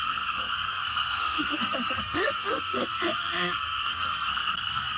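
Steady evening chorus of frogs calling, a constant unbroken din, with a few short pitched calls standing out about one and a half to three and a half seconds in.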